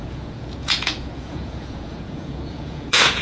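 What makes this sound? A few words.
rifle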